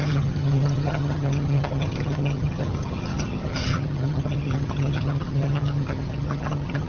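A person chewing hot fried food quietly, with small scattered mouth and fork clicks, over a steady low hum inside a car.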